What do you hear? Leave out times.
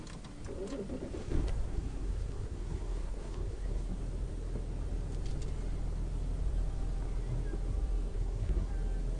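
A few clicks and knocks.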